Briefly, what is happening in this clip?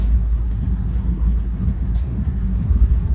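Steady low vehicle rumble, with a few faint clicks over it.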